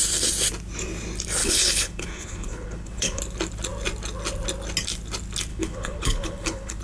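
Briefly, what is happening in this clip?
Close-miked eating of chow mein noodles: chewing, with sharp clicks and scrapes of a metal fork on the plate and a few short, louder noisy bursts.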